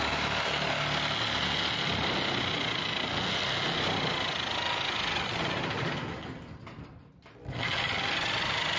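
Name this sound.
metal shears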